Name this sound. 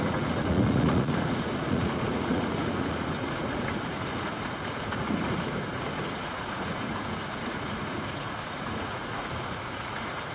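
rain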